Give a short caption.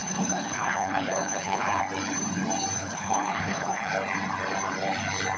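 Helicopter turbine engine running on the ground: a steady high whine over a continuous low hum and rushing noise.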